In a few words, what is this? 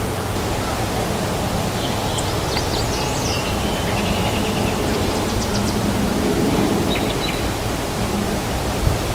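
bird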